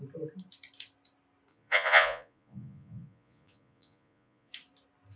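Alexandrine parakeet nibbling at food held in a person's fingers, its beak making scattered small clicks. About one and a half seconds in there is one louder, short noisy burst.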